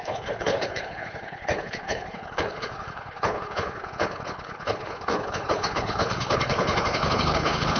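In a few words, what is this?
generator engine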